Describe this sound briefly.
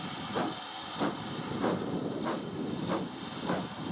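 A steam locomotive passes hauling a train, its exhaust beating in an even rhythm over a steady hiss of steam.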